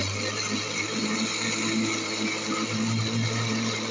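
National electric blender running steadily, grinding soaked rice in milk: an even motor hum with a low drone under the churning of the liquid.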